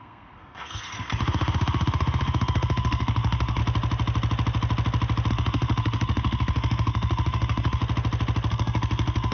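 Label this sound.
motorcycle engine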